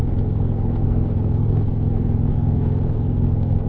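Harley-Davidson Street Glide's V-twin engine running at a steady pitch while the motorcycle cruises.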